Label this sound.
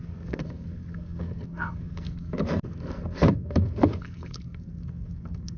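kayak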